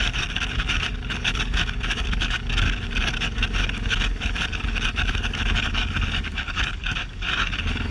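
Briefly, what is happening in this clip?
Motorcycle engine running at road speed, with heavy wind buffeting on the microphone.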